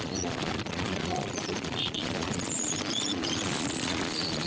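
Motorcycle running as it is ridden, its engine rumble mixed with wind buffeting the microphone.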